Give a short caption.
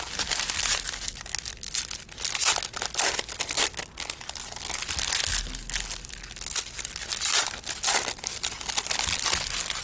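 Foil trading-card pack wrappers being torn open and crinkled, with cards being handled and sorted in between. There are irregular crackles and rustles throughout, with sharper tearing strokes scattered among them.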